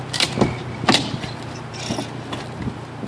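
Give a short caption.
Sharp knocks and thuds, about five spread out.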